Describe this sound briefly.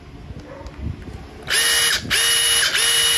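Makita TD171D 18V brushless cordless impact driver running with no load, its motor whining without the impact mechanism hammering.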